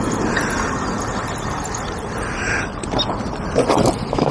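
Steady soft outdoor background with faint distant birdsong, then a quick series of sharp knocks and clatters near the end as fishing tackle is handled at the bank.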